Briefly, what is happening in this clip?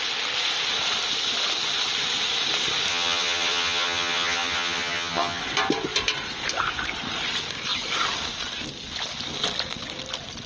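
Potato pieces frying in hot oil with a ground spice paste in a large metal kadai, a loud steady sizzle.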